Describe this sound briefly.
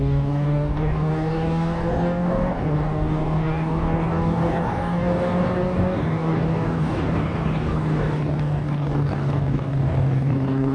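Kawasaki Ninja ZX-4RR's 399 cc inline-four through an SC Project exhaust, pulling up through the gears. Its pitch climbs and drops at each upshift several times, with steady cruising stretches between.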